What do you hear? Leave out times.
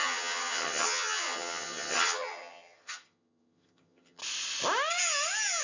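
Cut-off tool with a 3-inch abrasive cutoff wheel cutting through engine-hoist steel tube, its pitch wavering up and down as the wheel bogs and frees in the cut.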